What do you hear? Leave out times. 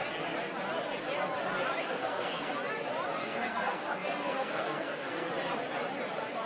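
Crowd chatter: a roomful of people talking at once in pairs and small groups, a dense and steady hubbub of overlapping conversations.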